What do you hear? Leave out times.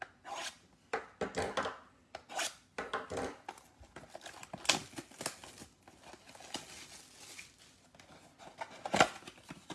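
Cardboard blaster box of Panini Mosaic football cards being torn open by hand, a run of short rips and knocks with two sharp loud ones. Its foil-wrapped card packs crinkle and tear in longer stretches.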